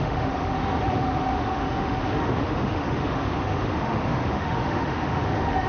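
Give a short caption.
Inside an Innovia Monorail 300 train on Bangkok's rubber-tyred Yellow Line monorail, running at speed.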